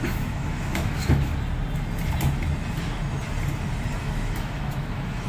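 Scattered light clicks and knocks of hands fitting a replacement door switch lock into an LG front-load washing machine's door opening, the sharpest knock about a second in, over a steady low hum.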